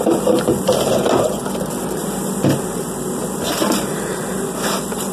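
Light handling noise as products are put down and picked up on a tabletop, with faint taps and one sharp knock about two and a half seconds in.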